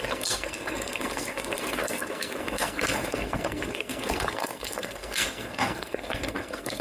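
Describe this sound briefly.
A pot of tomato stew base, almost fried, bubbling steadily while fried chicken pieces are added and stirred in, with irregular clinks and knocks of a utensil against the pot.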